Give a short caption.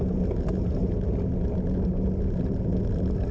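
Steady loud rumble of a cyclocross bike being ridden over rough ground.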